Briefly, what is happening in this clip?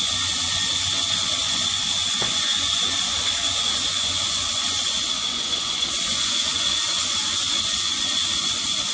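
Vertical band saw ripping a mahogany log into boards: a steady high-pitched whine over a loud hiss, easing briefly a few times as the cut goes on.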